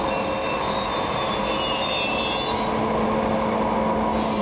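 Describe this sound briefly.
A PKP Intercity ED250 Pendolino electric train running into a station and slowing.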